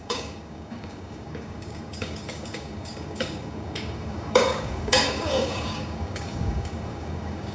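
Metal skimmer and large spoon clinking and scraping against a metal saucepan as cooked onions are pressed and lifted out, with scattered light clinks and two louder knocks about halfway through.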